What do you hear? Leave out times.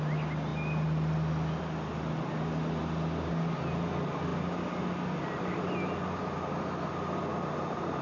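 Class 222 Meridian diesel-electric multiple unit, its underfloor Cummins diesel engines running with a steady low hum as it comes slowly into the platform.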